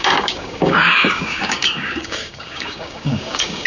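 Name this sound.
slurping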